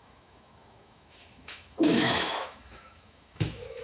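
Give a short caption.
A man's heavy, forceful exhalations with the effort of seated false-grip ring pull-ups.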